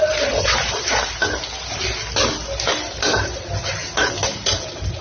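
Chopped onions sizzling in hot oil in a kadai while a spatula stirs them, scraping and clicking against the pan at irregular moments, with one sharp knock about three seconds in.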